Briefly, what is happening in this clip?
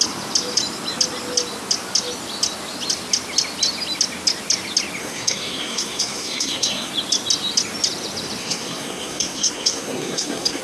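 Birdsong.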